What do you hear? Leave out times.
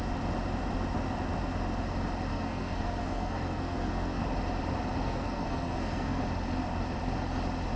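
BMW R1200 GS Adventure's boxer-twin engine running at a steady cruise, under continuous low wind and road rumble.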